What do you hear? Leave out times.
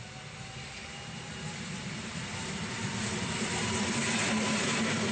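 EN71AKS electric multiple unit approaching and running past. Its traction motors whine.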